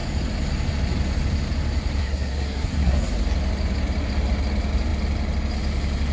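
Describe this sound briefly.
Diesel engines of Alexander Dennis Enviro200 single-deck buses running as they manoeuvre and pull across a bus station, a steady low rumble throughout. Several short air-brake hisses break in.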